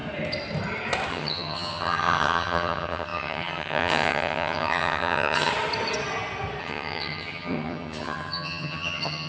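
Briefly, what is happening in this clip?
Badminton being played in a large indoor hall.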